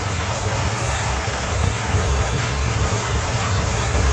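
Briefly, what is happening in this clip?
Inside a New Shuttle 1050-series rubber-tyred people-mover car standing at a station.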